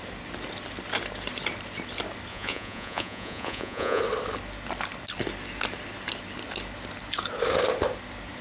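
Close-up chewing of flaky puff pastry, with many small crisp crunches. Two short slurps come about four and seven and a half seconds in, as spoonfuls of borscht are taken.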